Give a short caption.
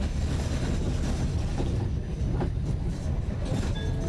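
Tram running along street track, heard from inside the car: a loud, steady low rumble from the wheels and running gear, with a few sharp clacks as the wheels cross rail joints.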